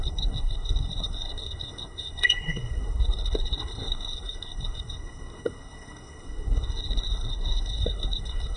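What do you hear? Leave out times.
Outdoor night ambience: insects trilling in repeated pulsed bursts over a steady faint high whine.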